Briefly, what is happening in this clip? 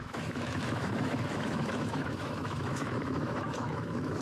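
Commencal Meta TR mountain bike descending a dirt singletrack: tyres rolling over dirt and roots, with wind buffeting the microphone.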